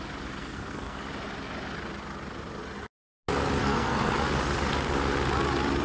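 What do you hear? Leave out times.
Helicopter turbine and main rotor running, with a high steady turbine whine.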